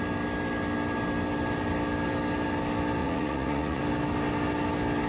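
Daikin AGZ air-cooled chiller running with one 43 hp scroll compressor on circuit 1 just started: a steady machine hum with several held tones. A higher whine fades out about halfway through.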